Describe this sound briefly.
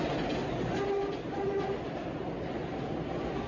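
New York City Subway R142A train running through the station without stopping, its cars rumbling and clattering past on the rails.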